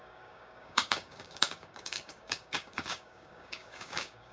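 A tarot deck being shuffled by hand: an irregular run of sharp snaps and slaps of the card stock, starting about a second in and stopping near the end.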